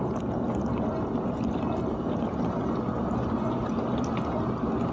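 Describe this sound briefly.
GE dishwasher mid-cycle, water spraying and sloshing inside the tub with frequent irregular splashes against the racks and door.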